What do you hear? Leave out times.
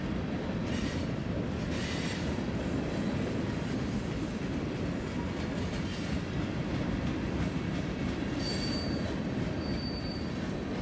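HO-scale model freight train rolling along the track.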